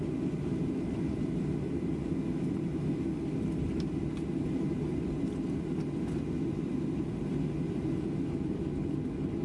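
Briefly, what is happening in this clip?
Inside the cabin of a Boeing 737-700 taxiing, heard from a rear seat: a steady low drone from its CFM56-7B turbofans at taxi power, with faint steady whining tones above it.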